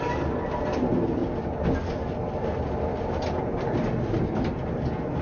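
Vintage tram running along the track, heard from inside the car: a steady rumble of wheels on the rails with scattered clicks.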